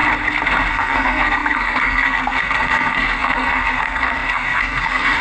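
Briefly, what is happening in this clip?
Water rushing and splashing steadily along the hull of a Laser dinghy sailing at speed, heard from a camera mounted on its foredeck.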